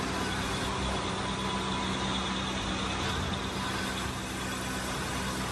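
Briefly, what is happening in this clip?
Metal lathe running steadily, machining the hub of a Yamaha Y15 motorcycle sport rim to make a seat for the sprocket.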